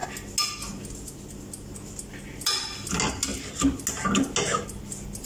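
Metal spoons and a ladle clinking and scraping against a foil baking tray, a glass dish and a steel saucepan while sauce is spooned onto lasagna layers: a few sharp clinks, bunched together from about two and a half to four and a half seconds in.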